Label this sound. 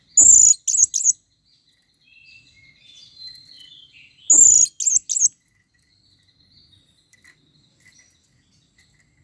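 hanging parrot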